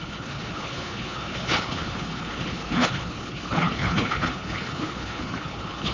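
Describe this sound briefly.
Backhoe loader diesel engines running while the steel buckets knock and scrape against broken concrete, with irregular sharp clanks and knocks throughout.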